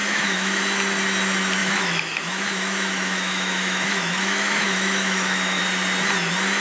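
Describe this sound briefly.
Hydraulic torque pump running steadily, powering a hydraulic torque wrench that is tightening a nut on a blowout preventer spool flange.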